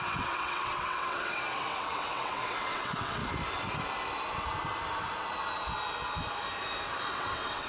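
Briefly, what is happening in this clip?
Corded electric rotary polisher with a foam pad running while it buffs a fibreglass boat hull: a steady motor whine whose pitch wavers slowly up and down.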